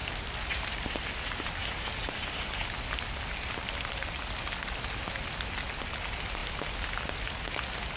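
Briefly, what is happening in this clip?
Gentle autumn rain falling steadily: a constant patter with many separate drops ticking close by.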